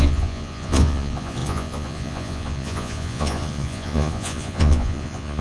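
Zoo monorail car running along its track: a steady low rumble with a few knocks, the loudest about half a second in.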